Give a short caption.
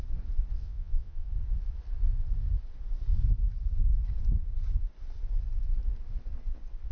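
Wind buffeting the microphone in gusts, a heavy low rumble that rises and falls, with a few faint clicks scattered through it.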